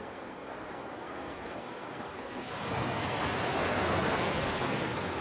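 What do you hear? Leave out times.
Ocean surf: a steady wash of waves that grows slowly.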